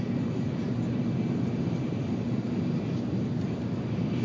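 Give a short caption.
Steady running noise inside the cabin of an N700-series Shinkansen at speed: a low rumble of wheels, track and air.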